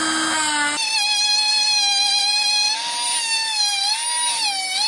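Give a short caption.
Small cordless rotary tool running with a buffing disc, its motor whine wavering in pitch as the disc is pressed against an ebonite pipe stem to spread carnauba wax.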